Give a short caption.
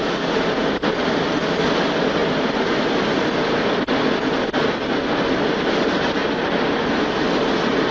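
Textile machinery running: a frame with rows of bobbins and spindles gives a loud, steady, dense whirring clatter.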